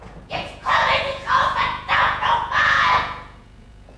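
A person's voice shouting loudly in a run of four or five bursts over about three seconds.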